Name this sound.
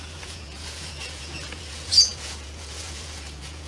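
bird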